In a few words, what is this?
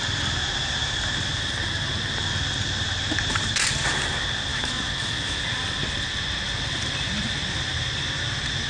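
insects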